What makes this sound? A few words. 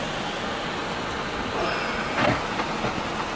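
knock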